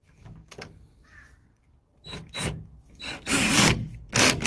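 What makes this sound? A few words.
cordless drill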